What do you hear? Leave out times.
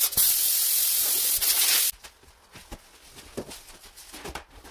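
Irregular hand-sanding strokes scraping and rubbing over a wooden floor.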